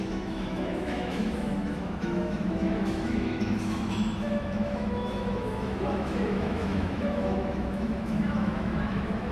neoscenes: 1 Martin Place, guitarist